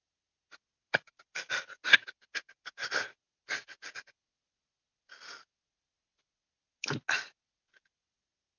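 A man's short breathy sounds close to the microphone: quick gasps and exhalations in several bunches with silence between, the sharpest about a second in.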